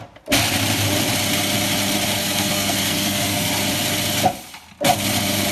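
Electric food chopper or blender running, grinding Doritos tortilla chips into crumbs, after a few clicks as the lid is closed. It runs steadily for about four seconds, stops briefly, then runs again.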